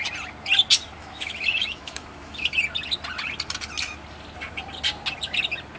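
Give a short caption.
Budgerigars chirping.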